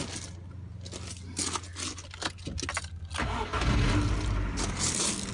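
Keys jangling and small clicks at the ignition, then the Rover 25's 1.4 petrol engine cranks and catches about three and a half seconds in and settles into a steady idle. This is the first start after a fuel filter change and priming, and it starts without trouble.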